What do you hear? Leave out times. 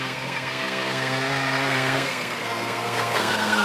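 Small engine of a stand-up motor scooter running as it comes closer, growing steadily louder.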